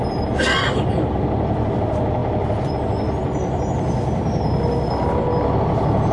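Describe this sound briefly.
Caterpillar C-9 ACERT diesel engine of a 2004 Neoplan AN459 articulated transit bus running steadily, heard from the rear seats above the engine.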